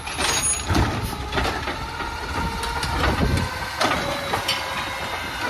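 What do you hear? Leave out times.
Automated side-loader garbage truck working along the curb: its diesel engine runs steadily, with rising and falling whines as it revs to drive the lifting arm's hydraulics.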